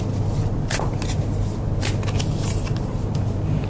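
A tarot deck being shuffled by hand: soft sliding and rustling of cards, with a sharper card snap about a second in and a fainter one near two seconds.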